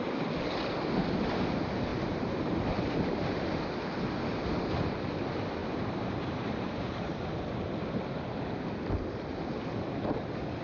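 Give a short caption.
Whitewater rapids rushing and splashing around a kayak, with waves breaking over the bow and onto the camera: a loud, steady rush of water throughout.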